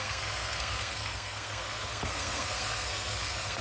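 Chicken, bamboo shoots and potatoes sizzling steadily in a wok, with a couple of faint clicks about two seconds in and near the end.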